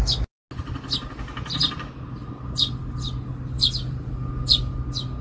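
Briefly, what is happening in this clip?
Eurasian tree sparrows chirping.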